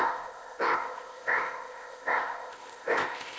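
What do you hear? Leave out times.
German shepherd barking repeatedly at a porcupine it has found.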